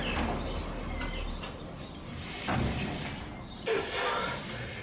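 Home-gym cable pulley machine knocking twice, with two sharp clanks a little over a second apart, over a low steady background.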